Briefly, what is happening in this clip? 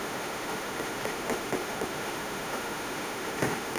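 Metal kitchenware being handled.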